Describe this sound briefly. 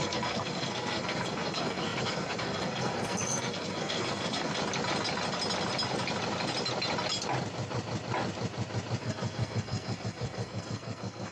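T-25 tractor's two-cylinder air-cooled diesel idling steadily, with a few sharp metal clanks from the trailer being coupled to the tractor's rear hitch.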